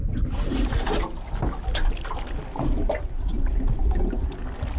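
Water lapping and splashing against a small aluminium boat's hull, with scattered light knocks and clicks.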